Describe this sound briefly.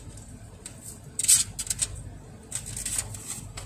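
Eating sounds.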